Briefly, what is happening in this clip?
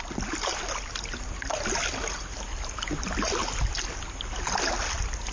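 Paddle strokes of an inflatable kayak on calm water.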